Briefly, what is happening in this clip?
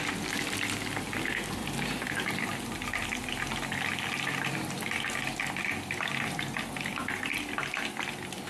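Chicken drumsticks frying in hot oil in a pan, a steady sizzle full of crackles and pops, with a spatula stirring and turning the pieces.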